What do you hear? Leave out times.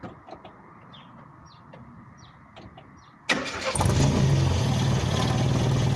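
A few scattered knocks and clicks.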